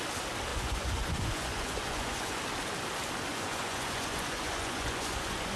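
A rushing forest stream tumbling over rocks: a steady hiss of water. There are a few brief low bumps about a second in.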